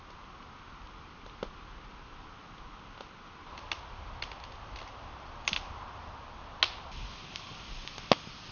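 Campfire crackling: irregular sharp pops and snaps of burning wood over a low hiss, the loudest pop near the end.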